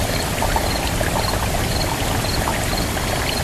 Cascades, Belgrade, Missouri, USA - Cascades
Recording between two cascades in a shut-in tributary of the Black River